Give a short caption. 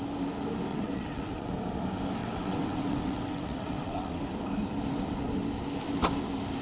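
Jet ski engine running steadily, a constant low hum with a hiss over it. It swells louder.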